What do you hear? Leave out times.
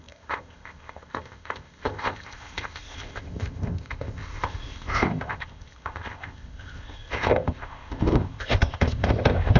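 Choppy lake water knocking and splashing against the hull of a Hobie Lynx kayak in irregular slaps.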